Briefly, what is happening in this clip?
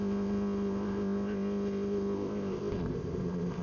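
Yamaha R6 sport bike's inline-four engine running at steady high revs, heard from the rider's seat as a loud, even drone.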